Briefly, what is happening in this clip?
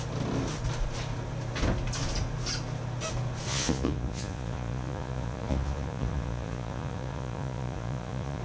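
Scattered knocks and scrapes of a bathtub being lifted and handled over a mortar bed, over a steady low hum.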